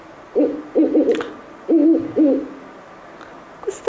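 Owl call played back, a series of short hoots over about two seconds starting about half a second in.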